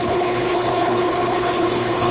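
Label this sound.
lathe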